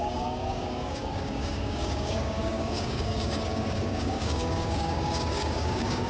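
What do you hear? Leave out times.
Electric commuter train running along the track past a station platform.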